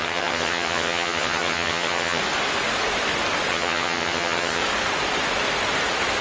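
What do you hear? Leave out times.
Water spilling over a small cascade, a low stone weir on a stream: a steady, even rush with no change.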